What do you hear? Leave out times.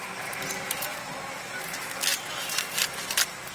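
Kitchen knife slicing through a rolled bundle of pumpkin leaves, with glass bangles clinking on the working wrists. Together they make a handful of short, sharp, irregular clicks and chinks.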